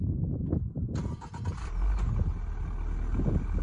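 Exhaust of a 2022 Toyota GR86's 2.4-litre boxer four-cylinder engine running, heard close at the tailpipe as a low, uneven rumble that grows a little stronger about two seconds in.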